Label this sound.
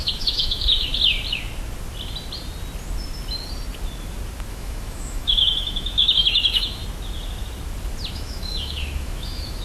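songbird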